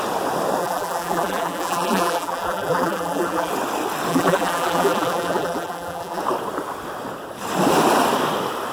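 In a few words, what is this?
sea waves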